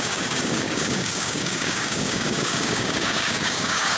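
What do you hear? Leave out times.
Sliding run over groomed, packed snow: edges scraping and hissing on the snow, with wind buffeting the microphone.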